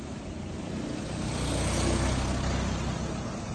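A road vehicle passing close by, its engine and road noise swelling to a peak about one and a half seconds in and then fading away.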